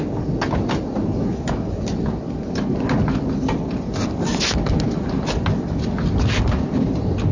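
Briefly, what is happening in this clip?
Scattered clicks and light knocks of the plastic lid and control-panel housing of a Panasonic SR-SY106R IH rice cooker being handled and fitted together.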